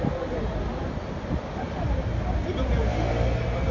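City street ambience: a steady low rumble of traffic, with indistinct voices of people walking close by.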